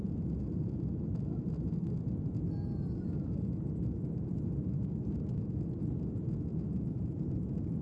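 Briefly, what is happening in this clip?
Airliner cabin noise during the takeoff roll and climb-out: a loud, steady, deep rumble from the jet engines at takeoff power, heard from a window seat over the wing.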